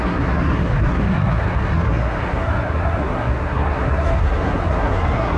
Highway Far Perspective
Cars, Far, Highway, Motorway, Perspective, Road, traffic